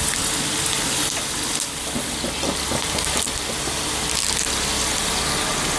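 Black pepper, cumin and chopped ginger sizzling in hot ghee in a small iron kadai, with a steady hiss and scattered pops and crackles: the tempering for ven pongal.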